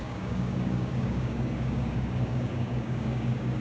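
Steady low hum and rumble of an indoor shooting range's background noise.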